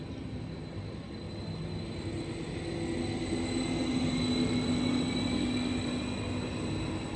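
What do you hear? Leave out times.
Stadler KISS double-deck electric multiple unit running through the station without stopping: wheels rumbling on the rails, with a steady high whine above.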